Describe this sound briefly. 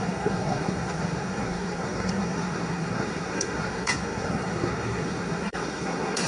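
Metal spoon clinking a few times against an aluminium pot while spreading meat curry over rice.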